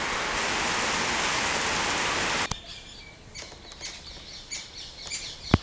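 Heavy rain falling in a steady hiss that cuts off abruptly about two and a half seconds in. Then comes a quieter outdoor background with small birds chirping and one sharp click near the end.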